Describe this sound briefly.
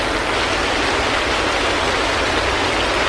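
Steady, even rushing of water, with a few faint ticks scattered through it.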